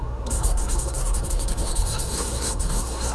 Sound effects > Objects / House appliances
OBJWrite-Blue Snowball Microphone Crayola Washable Dry Erase Marker, Writing Nicholas Judy TDC
A crayola washable dry erase marker writing.
Blue-brand, dry-erase, Blue-Snowball, write, crayola, washable, marker, foley